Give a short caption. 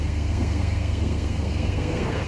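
Boat engine running steadily under load during a tow, a deep, even drone.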